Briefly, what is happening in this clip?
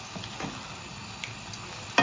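Chicken, yogurt and spices sizzling in oil in a metal frying pan while a wooden spatula stirs and mixes them. A steady sizzle runs under scattered sharp clicks and scrapes of the spatula against the pan.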